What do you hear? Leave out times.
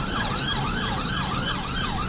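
Emergency vehicle siren on an NHS Blood Service response car, sounding a fast yelp.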